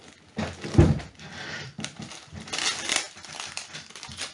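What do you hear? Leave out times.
Plastic wrapping crinkling and tearing as a tightly taped parcel is pulled apart by hand, with a few louder thumps in between.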